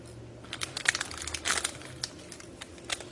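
A small craft-supply packet crinkling as it is handled, in irregular bursts that are loudest a little past half a second in, with a last crackle near the end.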